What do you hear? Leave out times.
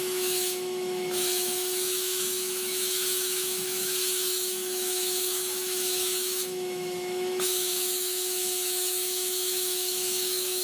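A mattress-cleaning machine runs steadily with a high motor whine, and its hose nozzle makes a rushing hiss as it is worked over the mattress. The hiss cuts out briefly several times while the motor keeps running.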